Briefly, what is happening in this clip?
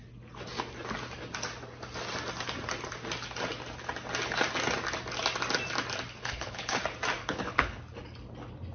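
Eating noises at a countertop: chewing, sipping, and glasses and bowls clinking and being set down.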